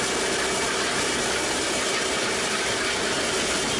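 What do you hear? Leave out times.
Compact tractor (RK 55) pulling a land plane across a gravel driveway: a dense, steady grinding and scraping of gravel under the blades, with the engine running steadily underneath.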